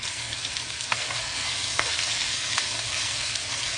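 Chopped peppers hitting a hot, oiled wok of onion and garlic and sizzling, the frying hiss jumping up about a quarter second in and then holding steady, with a few light clicks of a wooden spoon stirring in the wok.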